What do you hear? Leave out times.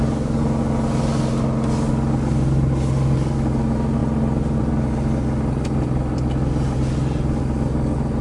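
Car engine idling steadily after a cold start, heard from inside the cabin.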